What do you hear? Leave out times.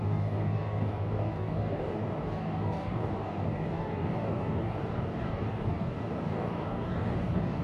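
Running sound of a Keihan 8000 series electric train heard from inside a passenger car: a steady rumble of wheels on rails under a constant low drone, with faint steady whining tones above.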